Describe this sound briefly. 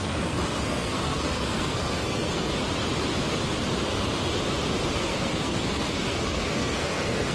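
Steady rush of river water pouring over a low stepped concrete weir.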